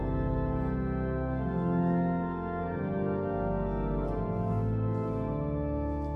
Saint Havel Church
Founded in the 13th century it was one of the four Old Town parish churches. It was an important centre of the reformation movement and Jan Hus and Jan of Nepomuk also preached here. In the chapel, there is a tomb of the well-known Bohemian Baroque artist Karel Škréta. Since the middle ages Pragues best-known market has been held in Havelská Street
Prague, Czech Republic, January 2011